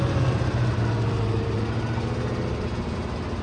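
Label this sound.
truck engine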